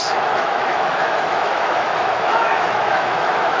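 Large football stadium crowd cheering after a home goal, a steady wash of crowd noise.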